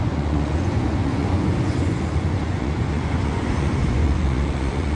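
Busy city road traffic: cars, motorcycles and a bus driving past close by, their engines and tyres making a steady, unbroken low rumble.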